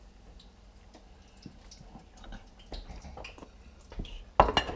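Kitchen handling noises: light taps, clicks and rustles of trout being turned in a glass bowl of flour. About four and a half seconds in, a dish knocks down onto the counter, the loudest sound.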